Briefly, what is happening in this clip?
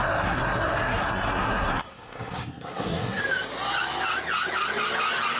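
A tractor's engine running hard under heavy load.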